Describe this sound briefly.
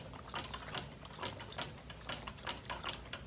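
A dog lapping at the metal ball-valve spout of a gravity-fed water bottle.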